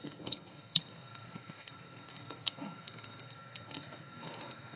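Small wrench and socket clicking and tapping on metal while breaking loose the oil pressure sending unit from the engine block. There is one sharp click about a second in, then scattered lighter ticks.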